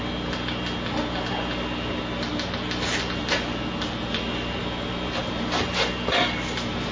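A steady low hum with a few light clicks, a couple about halfway through and two louder ones near the two-thirds mark.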